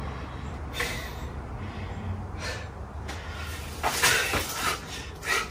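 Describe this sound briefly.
Heavy, hard breathing of a person mid-way through a set of burpees with push-ups.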